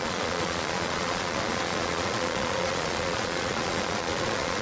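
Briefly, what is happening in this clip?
Automatic car wash blower dryers running: a loud, steady rush of air with a faint steady hum underneath.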